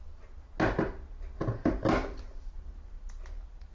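A few short knocks and clunks, the loudest about a second in and about two seconds in: a stainless gooseneck kettle being set back down on its electric base.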